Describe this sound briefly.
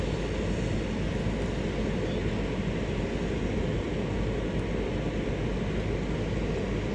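Steady low outdoor rumble.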